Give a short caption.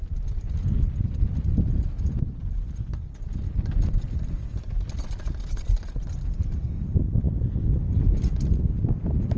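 Mountain bike riding fast down a loose dirt and gravel trail: a steady, loud rumble of tyres and wind on the rider-mounted camera, with frequent knocks and rattles from the bike over bumps.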